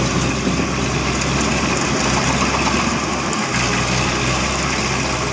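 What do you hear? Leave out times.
Engine of a small tracked rice-paddy tractor running steadily as it works a flooded paddy field.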